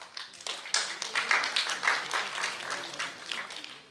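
Audience applauding, with dense, overlapping claps that start suddenly just after the beginning, are loudest in the middle and thin out near the end.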